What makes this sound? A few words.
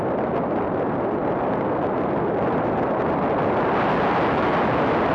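wind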